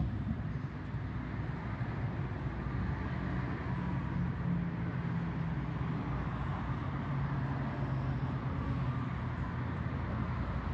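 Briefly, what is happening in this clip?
A vehicle engine idling steadily, a low rumble.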